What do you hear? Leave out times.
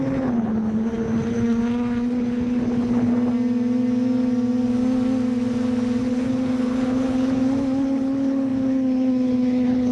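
Quadcopter's electric motors and propellers humming steadily in flight, heard close up from the drone's own onboard camera.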